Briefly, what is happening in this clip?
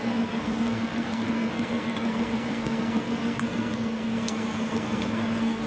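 Irregular clicks and knocks of metal parts and tools being handled on a workbench.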